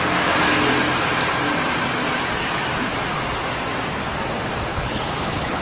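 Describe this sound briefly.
Steady outdoor background noise, a broad hiss.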